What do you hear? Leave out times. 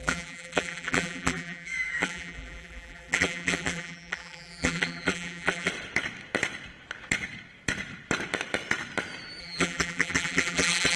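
Consumer aerial fireworks going off in rapid succession.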